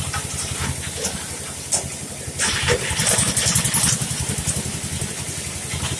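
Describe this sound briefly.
An engine idling steadily with a fast low pulse.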